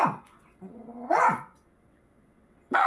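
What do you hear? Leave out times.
A 13-year-old wire-haired dachshund barking in about four bouts.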